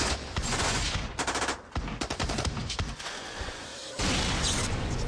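Bursts of rapid automatic gunfire. About four seconds in, a loud steady rushing noise takes over.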